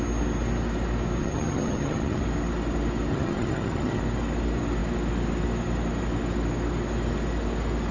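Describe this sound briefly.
Heavy rotator tow truck's diesel engine running steadily with a low drone, powering the hydraulic crane boom as it lifts a steel pillar.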